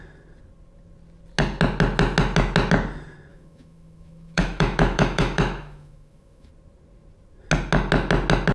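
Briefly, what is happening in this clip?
A narrow chisel struck with quick, light taps, chopping small hinge mortises into a birdseye maple door. The taps come in six bursts of several strikes each.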